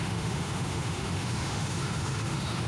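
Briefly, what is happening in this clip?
Steady low outdoor rumble.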